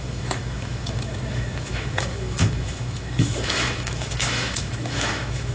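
Trading cards handled slowly by hand: soft swishes of card sliding against card and a few light clicks and taps, with one sharper click about two seconds in, over a faint steady low hum.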